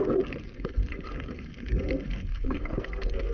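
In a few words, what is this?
underwater water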